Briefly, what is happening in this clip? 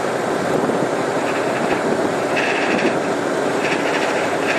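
Steady drone of a river ferry's engines under way, with a constant hum and a few held tones over a rushing noise.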